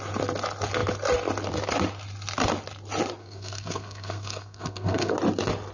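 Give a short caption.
Clear plastic cling film crinkling and being pulled off its roll as it is wrapped around a bare foot.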